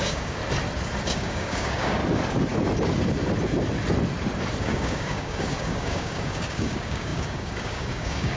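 Freight train hopper cars rolling past: a steady rumble of steel wheels on rail, with sharp clicks as wheels cross rail joints.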